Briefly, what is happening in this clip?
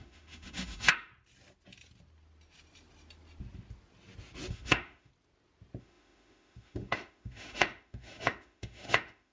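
A chef's knife cutting through a raw onion and knocking down onto a bamboo cutting board.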